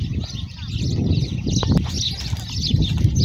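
Many small birds chirping and twittering continuously over a steady low rumble that swells near the end, with two sharp clicks about one and a half seconds in.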